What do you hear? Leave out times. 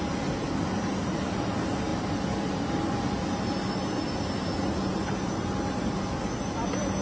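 Steady, unbroken noise of a private jet's engines running on the apron, with a faint steady hum beneath it.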